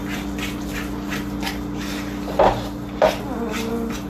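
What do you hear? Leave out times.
A utensil stirring thick hummus in a bowl by hand.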